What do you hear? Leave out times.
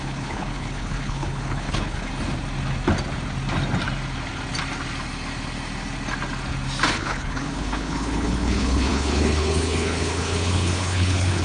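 Mack MR AutoReach side-loader garbage truck's diesel engine running while its automated arm lifts and tips a recycling cart, with a few sharp knocks from the cart.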